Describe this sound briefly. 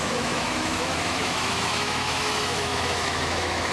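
Engines of a column of classic cars rolling past at parade pace: a steady, mixed low engine hum with slowly shifting pitch and no hard revving.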